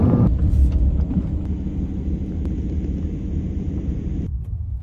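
Low, steady rumble of a vehicle driving, with road noise. Near the end it drops away to a quieter low hum.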